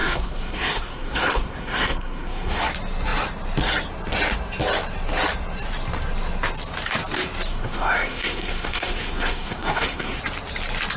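Trading-card boxes and packs being opened and handled by hand: a run of light clicks, rustles and tearing of cardboard and wrapper, with a few sharper snaps about six and a half and eight and a half seconds in.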